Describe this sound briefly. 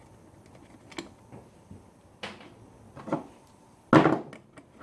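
Socket wrench on an extension bar undoing bolts and the plastic gear-selector housing being handled: irregular metal clicks and knocks.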